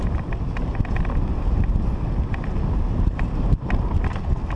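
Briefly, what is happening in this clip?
Mountain bike descending a rocky singletrack: tyres rumbling over loose stones, with many sharp clatters and rattles from the bike as it hits rocks, over a heavy low rumble of wind on the camera microphone.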